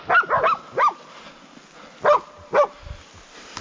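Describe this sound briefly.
Pig dogs barking at a bailed-up wild pig, in quick runs of several barks with a few single barks between.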